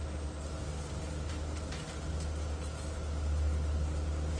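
Steady low hum with faint hiss on an old cassette recording of a lecture, growing a little louder past the middle, with a few faint clicks.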